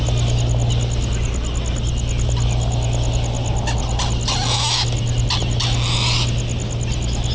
United States Minor Outlying Islands - Laysan albatross and bonin petrel soundscape ...
Laysan albatross and Bonin petrel soundscape ... Sand Island ... Midway Atoll ... laysan calls and bill clapperings ... bonin calls and flight calls ... white tern calls ... open lavalier mics ... background noise from generators ...
13 March 2012, ~20:00